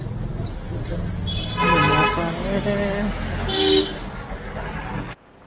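Street traffic with a steady engine rumble and vehicle horns: one horn held for about a second about one and a half seconds in, and a short, sharp honk about three and a half seconds in. The sound drops off suddenly near the end.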